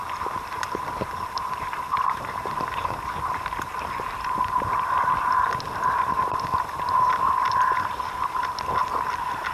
HYdrophone recording in river Sventoji.
Utenos apskritis, Lietuva, 17 July 2022